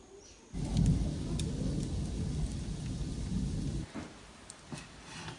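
A loud, low rumbling noise lasts about three seconds and cuts off suddenly. Then come a few light clinks and knocks as the metal pot lid is handled and lifted off.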